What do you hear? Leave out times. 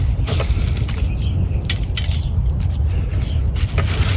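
Hands pulling dry dead leaves and soil off an uprooted succulent's roots.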